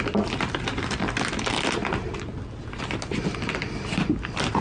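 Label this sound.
plastic packaging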